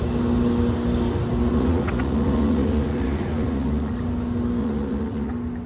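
Diesel freight locomotives running with a steady drone over a low rumble, fading out near the end.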